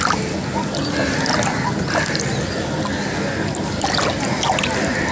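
Hands sloshing and groping through shallow muddy water, with several short splashes.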